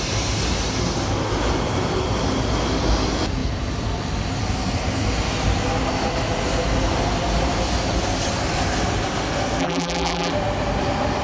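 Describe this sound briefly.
High-speed electric train running.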